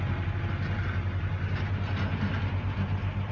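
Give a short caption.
Tractor diesel engine idling with a steady, evenly pulsing low throb while diesel is pumped from a dispenser into the tank.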